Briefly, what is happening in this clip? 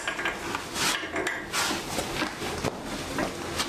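Steel rear axle bolt being pushed through a motorcycle swingarm, wheel spacers and hub: continuous metallic scraping and clinking with light knocks as the wheel is worked into line.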